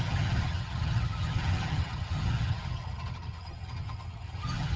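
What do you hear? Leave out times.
Starter cranking the 1990 Range Rover Classic's Rover V8 in two long bursts.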